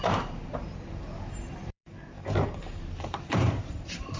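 Front door of a 2010 Kia Forte SX being opened by its exterior handle: a sharp click as the latch releases about a third of half a second in, then two more clunks from the door, the second one as loud as the first.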